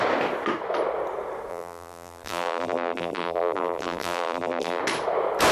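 Four single shots from a 9mm Canik sfxRIVAL pistol fired at an unhurried, uneven pace, the first trailing off in a long fading echo. Lighter sharp clicks fall between the shots.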